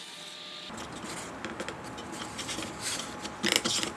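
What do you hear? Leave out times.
Redwood frame pieces handled on a workbench, rubbing and sliding with several sharp wooden knocks, as a mitered side piece is test-fitted against the slatted mat. Before and after this handling there is only a steady workshop hum with a faint high whine.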